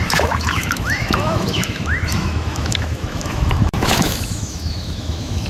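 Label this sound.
fishing reel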